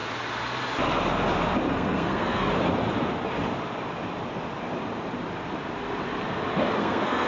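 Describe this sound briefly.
Road traffic passing close by, with vehicles swelling up and fading away several times over a steady background of traffic noise.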